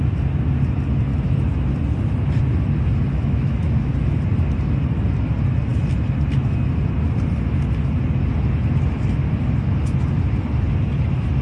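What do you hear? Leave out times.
Steady low rumble of a Shinkansen bullet train running at speed, heard inside the passenger cabin.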